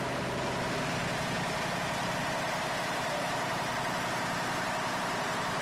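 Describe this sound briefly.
Aerial ladder fire truck's diesel engine running at a steady pitch, loud and close, while it powers the ladder being raised.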